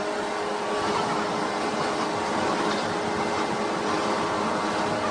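Plantain-chip processing-line machinery running, a steady whir with a constant hum through it.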